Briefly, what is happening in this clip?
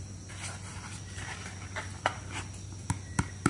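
Hands handling small hard-plastic toys: scattered clicks, taps and light scraping as plastic pieces are picked up, turned over and set down on a tabletop, in several clusters. A faint steady hum runs underneath.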